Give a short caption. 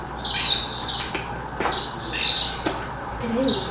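A giant batch of slime, about ten kilos, being kneaded, stretched and pressed on a wooden table.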